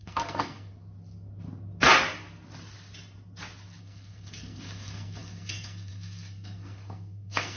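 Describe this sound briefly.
Plastic food packaging being handled: crinkling and rustling of film and trays.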